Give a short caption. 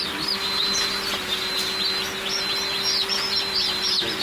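Dozens of newly hatched chicks peeping nonstop, many short falling peeps overlapping, over a steady low hum.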